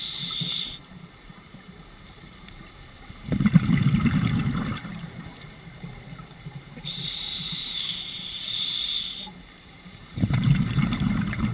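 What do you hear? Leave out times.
Scuba diver breathing through a regulator: a hiss from the demand valve on each inhale.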